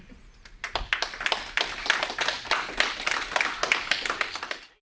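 Audience applauding, starting about a second in and cutting off abruptly near the end.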